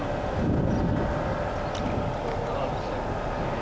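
Street ambience: a steady low rumble of vehicle and traffic noise with a faint constant hum, and faint voices in the background.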